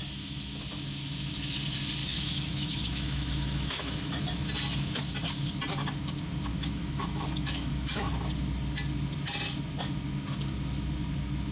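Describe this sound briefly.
Chicken, potatoes and capsicum sizzling in a nonstick wok while a spatula stirs them, with frequent sharp clicks and scrapes of the spatula on the pan.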